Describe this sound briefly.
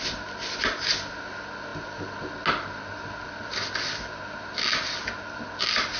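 Kitchen knife cutting an onion on a wooden cutting board.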